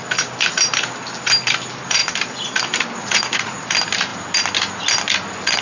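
Plastic clamp head of a budget bicycle repair stand being handled and worked: a run of irregular sharp clicks and clacks, about three a second, some with a light metallic ring from its spring and bolts.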